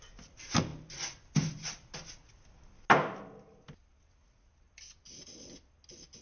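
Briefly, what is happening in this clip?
Short, irregular rubbing strokes as an anti-rust coating is worked onto the edges of holes freshly drilled in a pickup truck bed.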